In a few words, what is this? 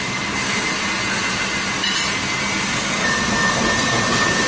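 background noise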